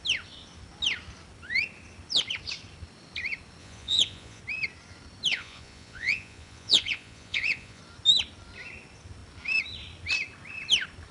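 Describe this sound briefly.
Red-cowled cardinal singing.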